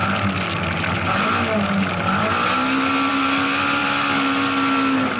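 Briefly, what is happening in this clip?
Rally car engine heard from inside the cockpit, driven hard on a dirt stage.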